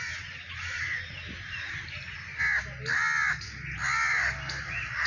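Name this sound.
crow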